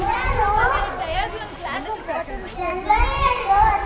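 A young child speaking into a handheld microphone in a high voice, with a low rumble under it.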